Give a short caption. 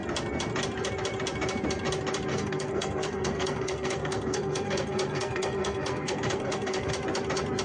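Janome Memory Craft computerized embroidery machine stitching a design: a fast, even run of needle strokes over a steady motor whine.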